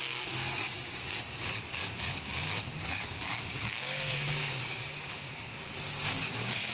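Monster truck's supercharged V8 running and revving, its pitch rising and falling and stepping up about four seconds in, with a few short knocks in between.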